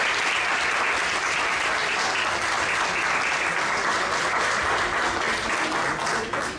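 Audience applauding. The steady clapping thins to a few scattered claps in the last second or so.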